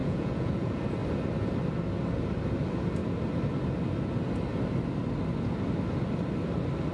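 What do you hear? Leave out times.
Airbus A320's jet engines at climb power after takeoff, heard inside the cabin over the wing: a loud, steady, deep rumble with a faint even hum above it.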